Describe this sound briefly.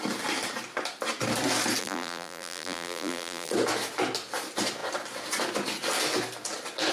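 Cardboard box being worked open by hand: irregular scraping, rustling and clicks from fingers prying at the flap, with a few longer rasping bursts.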